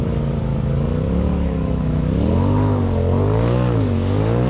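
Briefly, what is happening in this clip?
Polaris RZR Pro XP side-by-side's engine revved up and down over and over as its paddle tires spin and churn in deep mud, with a steady drone between the revs.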